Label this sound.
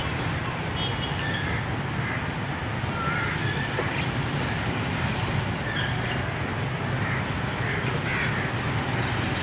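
bird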